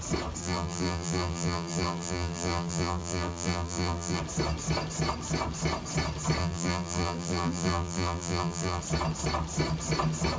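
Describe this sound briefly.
Hot-air model engine of the Reichelt 'Barock' design running.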